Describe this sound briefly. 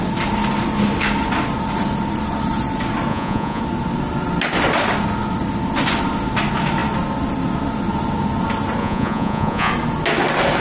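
Steady hum of a bakery's multi-deck bread oven.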